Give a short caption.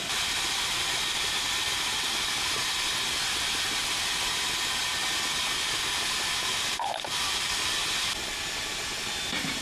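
Steady hiss of a samovar heating water.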